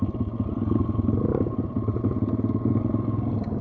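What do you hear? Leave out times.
Single-cylinder four-stroke pit bike engine, heard from the rider's own bike, running hard with the revs swinging up and down.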